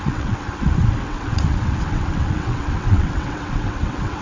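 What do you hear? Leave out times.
Steady room-fan-like air noise with a faint hum, and an uneven low rumble of moving air on the microphone.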